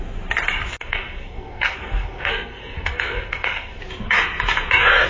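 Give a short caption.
A baby bouncing in a doorway jumper: the harness's straps, clips and spring make a string of irregular sharp clicks and taps as it bobs up and down.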